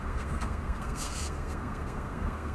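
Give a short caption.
Felt-tip marker writing on paper: short, irregular scratchy strokes as letters and symbols are drawn, over a steady low hum.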